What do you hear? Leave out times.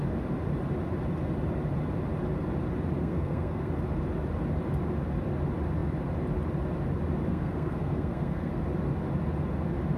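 Boeing 737 in flight, heard inside the cabin: a steady drone of turbofan engines and airflow, a low hum under an even rush that does not change.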